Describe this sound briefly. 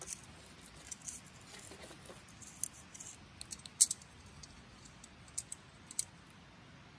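Wood fire in a metal fire pit crackling.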